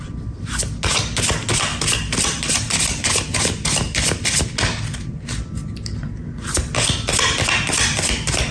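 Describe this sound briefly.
A deck of cards being shuffled by hand.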